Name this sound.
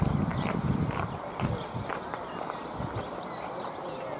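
clicks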